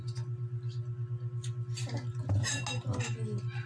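Spoons and forks clinking against bowls and plates as people eat noodles, in scattered light taps with one sharp clatter about two and a half seconds in. A steady low hum runs underneath.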